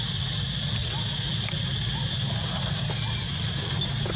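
Steady outdoor background noise: a low hum under a thin, steady high-pitched whine, with a few faint short chirps and one sharp click about two seconds in.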